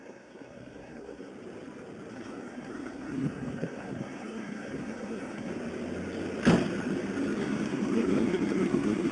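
SKM electric commuter train pulling out and passing close by, its running noise growing steadily louder. A sharp knock comes about six and a half seconds in, and a steady hum comes in after it.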